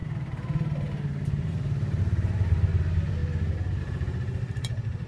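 A motor vehicle engine, likely a motorcycle, running past on a nearby road: a low rumble that swells to its loudest around the middle and then fades. One sharp click about four and a half seconds in.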